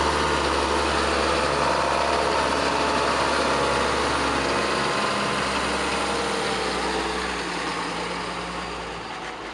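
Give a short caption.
John Deere 7820's six-cylinder turbo-diesel engine running steadily as the tractor drives past.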